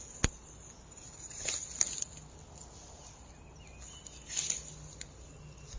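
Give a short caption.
Rustling and crackling in grass and weeds.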